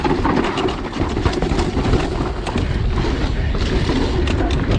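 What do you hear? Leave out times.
Wind buffeting the microphone and tyres rumbling over a dirt trail as an enduro mountain bike descends at speed, with frequent knocks and rattles from the bike over bumps.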